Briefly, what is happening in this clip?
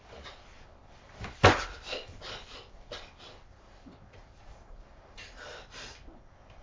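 A woman breathing in short, uneven breaths.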